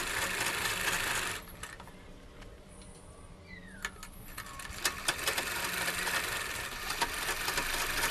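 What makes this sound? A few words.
sewing machine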